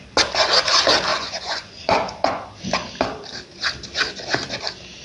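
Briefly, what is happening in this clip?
A spoon stirring and scraping thick pancake batter in a bowl, in quick rhythmic strokes.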